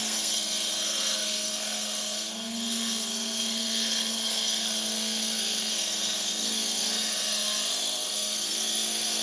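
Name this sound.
table saw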